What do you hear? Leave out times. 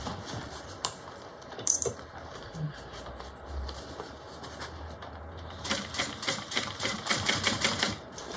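Juki industrial sewing machine stitching binding onto a canvas bag: a few short clicks and pauses.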